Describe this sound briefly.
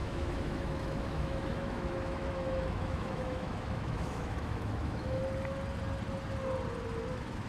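A 2015 Mazda 6 idling, heard at its exhaust tailpipe as a steady low rumble.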